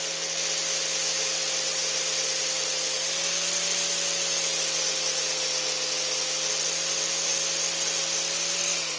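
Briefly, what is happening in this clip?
A ball bearing on a shaft spun up very fast by a power tool.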